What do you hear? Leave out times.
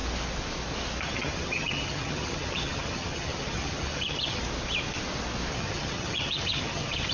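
Domestic duckling peeping.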